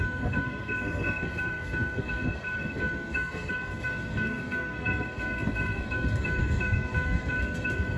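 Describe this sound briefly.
Freight train of tank cars rolling past: a steady rumble and rattle of steel wheels on the rails.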